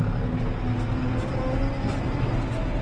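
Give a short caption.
Farm tractor's diesel engine running at a steady speed, a constant low drone.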